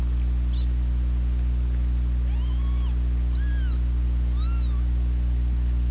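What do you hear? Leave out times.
Kittens mewing in short, high cries that rise and fall, about a dozen at irregular intervals, over a steady low hum.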